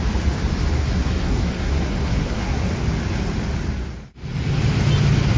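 Steady low rumble of a car driving on the road, engine and tyre noise. It cuts out for a moment about four seconds in and comes back with a steadier hum.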